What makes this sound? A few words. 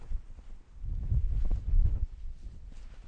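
wind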